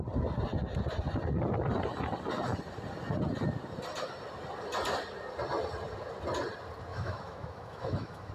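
Diesel railcar crossing a steel girder railway bridge: a heavy rumble with clatter of wheels over rail joints, loudest in the first couple of seconds, then dying away with a few separate clunks as the car moves off.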